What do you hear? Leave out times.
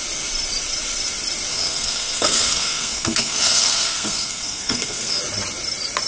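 Water heating in a stainless-steel soup pot, hissing quietly as small bubbles form, under a fast, even chirping. A few short knocks and splashes come as ingredients are dropped in and stirred.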